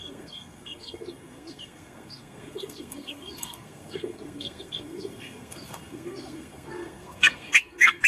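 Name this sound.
bulbul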